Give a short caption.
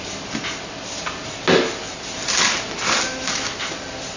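Plastic handling sounds: the screw-top lid of a plastic jar of activated carbon twisted off and set down, and a plastic reactor tube picked up and moved, giving a few sharp clicks and knocks with short rustles.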